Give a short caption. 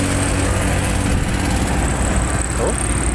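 Motorcycle engine running steadily while riding, with rushing wind and road noise.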